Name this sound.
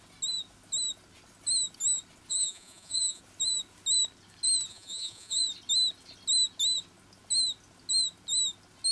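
canary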